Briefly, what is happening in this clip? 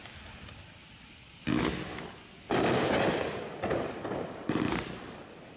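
A 32-shot consumer fireworks cake firing its shots one after another.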